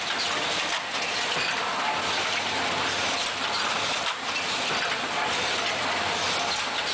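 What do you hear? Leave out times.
Automatic ampoule blister packing line running: a steady mechanical din of dense clicking and clattering over a low hum.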